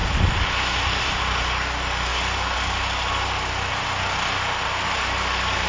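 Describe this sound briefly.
John Deere 1032 snowblower with a 16 hp engine, running steadily.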